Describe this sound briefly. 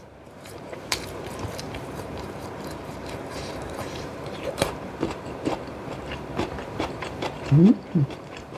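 Close-miked chewing of sauce-coated fried chicken: steady wet mouth sounds with many small crunches and clicks.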